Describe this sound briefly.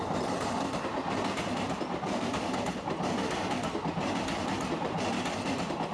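Express passenger train passing close by at speed: the coaches' wheels clatter over the rail joints in a fast, steady rhythm.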